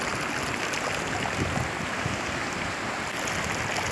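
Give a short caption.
Steady outdoor rush of wind and water by the sea.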